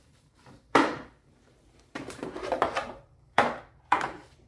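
Hard plastic organizer tray pieces being handled and knocked together or set down on a table: three sharp knocks, about a second in and twice near the end, with a stretch of rustling and clatter between.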